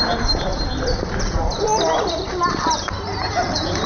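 Small birds chirping repeatedly in the trees, with people's voices talking in the background and one sharp click about three seconds in.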